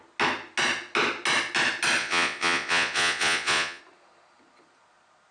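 A bench chisel struck repeatedly with a mallet, about a dozen sharp blows at roughly three a second, chopping out the waste between dovetail tails. The blows stop about three and a half seconds in.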